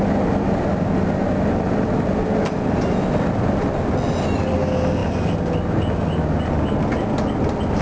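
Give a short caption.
Detroit Diesel 8V71 two-stroke V8 of a 1972 Flxible New Look bus running steadily under way, heard from inside the bus along with road rumble; its pitch shifts a few times as it drives.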